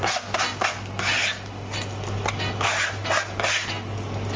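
A plastic scraper tapped and rubbed over a salad spinner basket to knock chopped mizuna off it: a few short scraping rubs and light clicks. A steady low hum runs underneath.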